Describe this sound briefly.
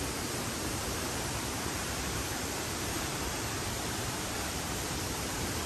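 Steady rushing of a waterfall, a constant broad white-noise roar whose level steps up and down a few times.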